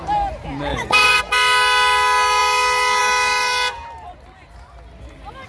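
Car horn: a short toot, then one long honk of about two and a half seconds, two pitches sounding together.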